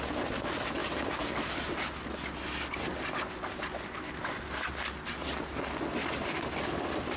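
Polycotton tent door panel being rolled up by hand: irregular fabric rustling and scraping, with a couple of sharper clicks in the second half.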